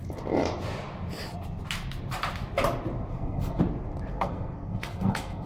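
Irregular knocks, clatters and scrapes as a stainless-steel sandwich chimney pipe section is handled in gloved hands and the test furnace's door is worked, over a low steady hum.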